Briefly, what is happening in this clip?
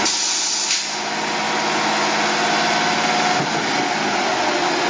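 Diesel Autocar WXLL garbage truck with a Labrie Automizer body pulling up and running at the curb.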